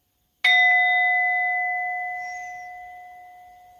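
Metal singing bowl struck once with a wooden mallet about half a second in, ringing with one steady low tone and a few higher overtones that slowly fade.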